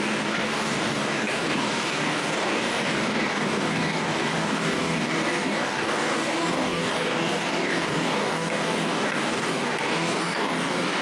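A car driving slowly over a rough, rocky dirt road, heard from inside the cabin: a steady engine hum and tyre noise, with scattered sharp knocks and rattles as the car rides over the ruts and stones.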